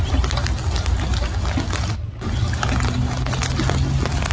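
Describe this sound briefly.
Rain pattering steadily, with many small drops ticking sharply close by, over a low steady hum.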